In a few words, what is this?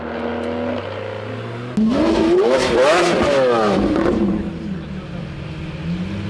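car engine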